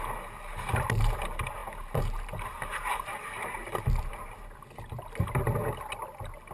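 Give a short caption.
Kayak paddle strokes: a double-bladed paddle dipping into and splashing the water.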